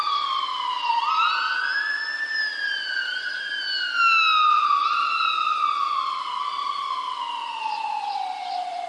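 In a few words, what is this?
siren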